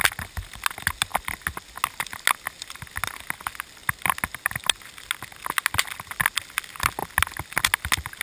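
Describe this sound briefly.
Raindrops striking the camera's housing in a thunderstorm.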